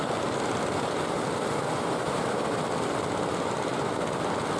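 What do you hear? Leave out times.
Steady drone of many fishing-boat engines running together as the fleet comes in, mixed with surf washing on the shore.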